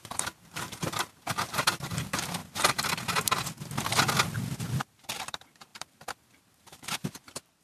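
Hand crimping tool clicking and stiff high-temperature wires rustling as a pair of wires is crimped into a ferrule on a kiln element terminal. The clicking is dense for about five seconds, then thins to a few scattered clicks.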